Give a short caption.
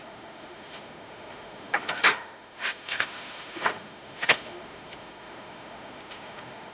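Hand tools and metal parts clinking and knocking while a motorcycle part near the footpeg is being unbolted.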